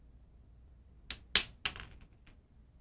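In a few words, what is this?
beans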